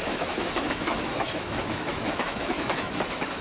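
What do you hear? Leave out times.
Queensland Rail BB18¼ class 4-6-2 steam locomotive hauling a train up a steep grade, heard from a carriage window behind it: a loud, steady rush of train noise.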